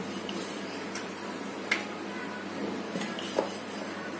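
Wooden rolling pin rolling out a round of dough on a wooden board: a soft low rolling sound with a few light knocks of wood on wood, the loudest near the end.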